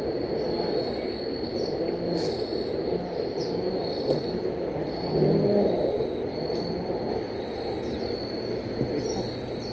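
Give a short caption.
Insects trilling steadily on one high pitch, over a steady low background hiss, with a few short high chirps scattered through.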